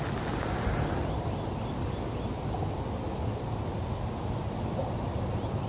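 Outdoor nature ambience: a steady low rush, with a short run of faint, high bird chirps about one and a half seconds in.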